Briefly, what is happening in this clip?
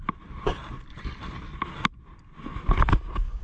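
Scattered sharp clicks and knocks from handling a spinning rod and reel on a small boat while playing a hooked fish, over a steady background hum.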